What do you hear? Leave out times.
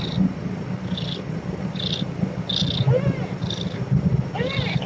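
Mother cat purring softly and steadily while her newborn kittens nurse.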